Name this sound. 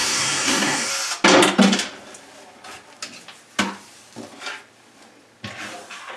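cordless drill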